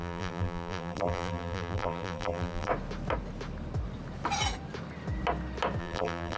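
Chef's knife slicing button mushrooms on a wooden cutting board: a series of sharp knocks as the blade strikes the board, about two a second, with a brief rustling scrape about halfway through.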